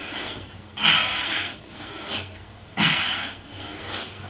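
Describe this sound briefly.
A man breathing hard from exertion during Superman back-extension reps.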